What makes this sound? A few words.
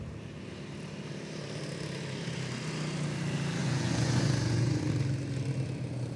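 motorcycle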